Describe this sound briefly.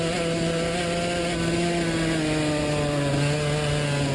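Racing kart engine running at speed, heard from on board.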